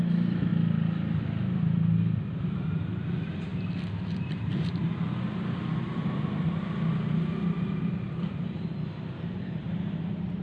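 Steady low drone of a motor vehicle engine running, with a few light clicks about three and a half to four and a half seconds in.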